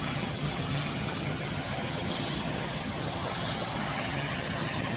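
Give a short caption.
Passing excursion train: a steady low rumble of the train rolling slowly by.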